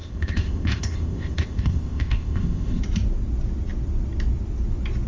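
Irregular small clicks and taps of a screwdriver and the metal engine against the plastic case of a McCulloch Eager Beaver chainsaw as the engine is worked into place, over a steady low hum.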